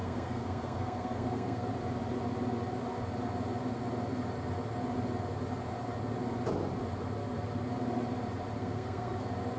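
Holden VN Commodore with a 2.5-inch Redback sports exhaust idling steadily at a constant low pitch. A single sharp click about six and a half seconds in.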